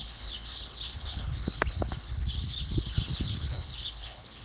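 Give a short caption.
Birds chirping and calling over a steady low background.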